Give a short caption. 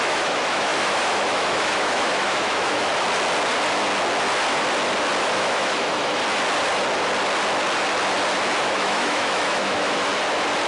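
UH-1Y Venom helicopter on the ground with its twin turboshaft engines running and rotors turning. It gives a loud, steady turbine whine over a rush of rotor noise.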